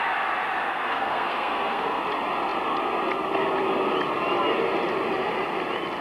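Cricket crowd's steady murmur of chatter, with faint individual voices rising and falling within it.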